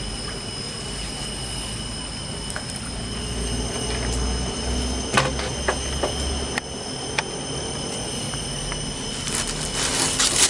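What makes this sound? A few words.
ambience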